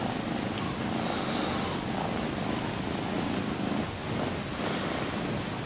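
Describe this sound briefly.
Domestic cat purring, a faint, steady low rumble.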